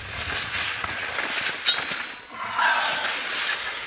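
Rustling and handling noises of camouflage clothing and gear as a hunter shifts about inside a fabric ground blind, with a sharp click about two seconds in.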